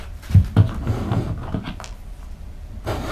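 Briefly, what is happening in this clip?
Handling sounds at a workbench: a sharp click.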